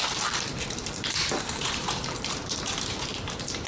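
Plastic packaging of AAA batteries crackling and crinkling as the batteries are worked out of it by hand, in irregular sharp clicks and crackles.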